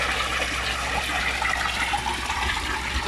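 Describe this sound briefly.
Water in a koi pond trickling and churning steadily, with a steady low hum underneath.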